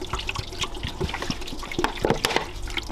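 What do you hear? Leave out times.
Water poured from a large plastic bottle splashing into a car's cowl area below the windscreen, as a test of where the water drains or leaks into the cabin.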